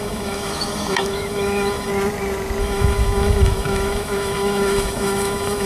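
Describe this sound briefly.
A flying insect buzzing close to the microphone.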